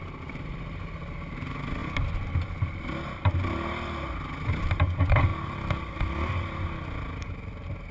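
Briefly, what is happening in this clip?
Single-cylinder four-stroke Honda CRF dirt bike running as it is ridden over slickrock, heard through a helmet-mounted camera microphone with wind noise.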